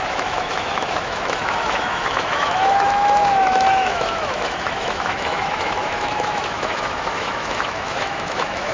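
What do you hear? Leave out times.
Large concert crowd applauding and cheering, with individual shouts and screams rising above the clapping now and then.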